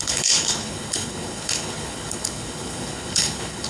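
A small plastic slime tub being handled and opened: a few scattered sharp clicks and crackles from the plastic lid and container, with fingers going into the clear blue slime.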